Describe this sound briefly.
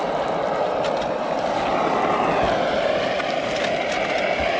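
Portable canister gas stove burner running with a steady rushing flame noise under a skillet of floured morels frying in butter, with a few faint pops.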